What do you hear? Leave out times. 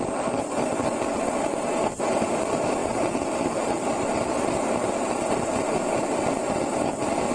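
Steady, even running noise of an engine or similar machine.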